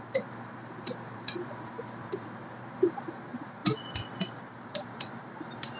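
Marker pen writing on a whiteboard: faint, scattered taps and clicks of the tip against the board, with a couple of short high squeaks, about halfway through and near the end.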